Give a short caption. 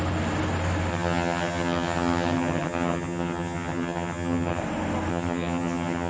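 Class 185 diesel multiple unit drawing into the platform, a steady rumble that slowly grows louder.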